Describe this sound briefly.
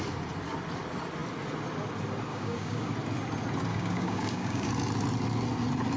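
Street traffic: motor vehicles driving past, with a motorcycle engine running on the road.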